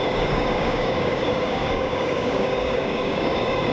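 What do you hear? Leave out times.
Freight train of tank wagons passing close at speed.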